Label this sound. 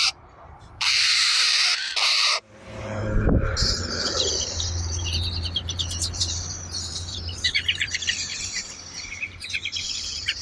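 jay nestling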